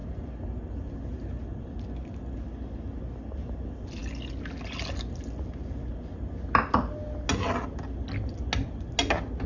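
Water being poured into a pan of sautéed vegetables, splashing for a second or so, then a metal spatula stirring the watery mixture with a few sharp knocks against the pan.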